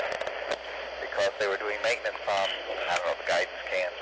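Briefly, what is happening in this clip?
Old recording of a telephone call starting up: line hiss with clicks.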